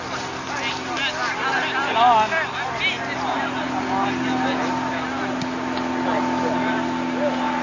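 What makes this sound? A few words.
shouting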